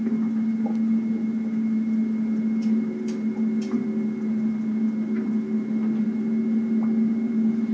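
A steady low hum, with three faint clicks about two and a half to three and a half seconds in.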